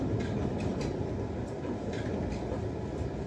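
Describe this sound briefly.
Wind-driven corn mill machinery running: the wooden gearing and millstones make a steady rumbling clatter with scattered clicks.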